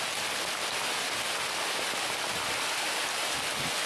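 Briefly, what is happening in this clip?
Heavy summer rain falling steadily in a downpour.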